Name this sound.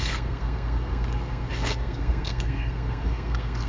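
noodle slurping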